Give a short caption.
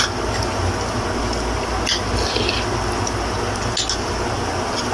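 Scattered small clicks and crackles of balut eggshells being cracked and peeled by hand.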